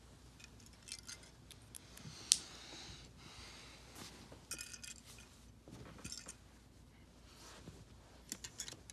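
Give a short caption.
Plastic Bionicle pieces clicking and snapping as they are handled and fitted together: irregular sharp clicks, a few of them louder snaps.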